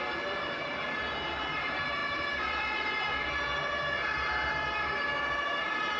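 Emergency siren of a radio-controlled model ambulance, sounding continuously as the model drives with its blue lights on.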